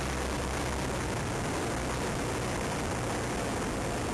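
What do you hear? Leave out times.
Motorcycle engine running steadily while riding along a gravel road, under loud steady rushing wind noise on the microphone.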